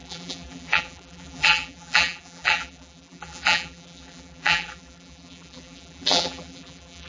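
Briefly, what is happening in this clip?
A kitchen knife slicing onion on a bamboo cutting board: irregular sharp knocks of the blade on the wood, now and then in quick runs, with the sliced onion scraped off the board into a glass bowl.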